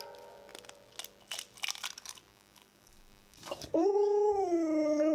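A stainless steel dog bowl ringing after a knock, fading away over about two seconds, with a few light clicks, then a Siberian husky howling, one long call about a second and a half long that drops in pitch at the end.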